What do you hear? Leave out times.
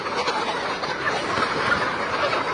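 A flock of naked-neck chickens clucking.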